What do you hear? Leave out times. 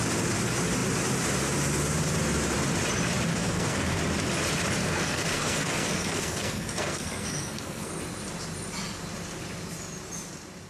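Mercedes-Benz OM-924 LA four-cylinder inline diesel of an OF-1722M bus running under way, heard aboard the bus.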